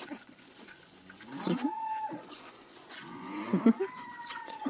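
A cow mooing twice, two long calls a couple of seconds apart, the second louder.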